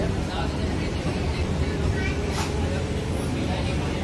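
Engine and road noise inside a moving bus: a loud, steady low rumble.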